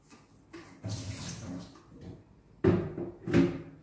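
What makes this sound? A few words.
water tap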